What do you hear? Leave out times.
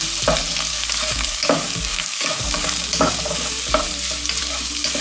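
Chopped vegetables and scrambled egg sizzling in oil in a non-stick wok, stirred with a wooden spatula that scrapes and taps against the pan.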